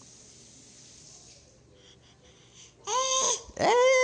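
Infant babbling: after a quiet stretch, two loud, high-pitched vocal calls about three seconds in, the second rising and then held.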